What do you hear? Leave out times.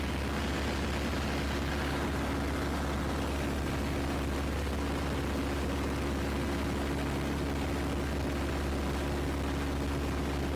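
Piper PA-17 Vagabond's engine and propeller droning steadily in cruise flight, heard from inside the small cabin.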